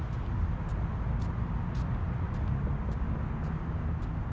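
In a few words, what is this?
traffic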